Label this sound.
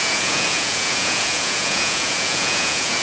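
jet engine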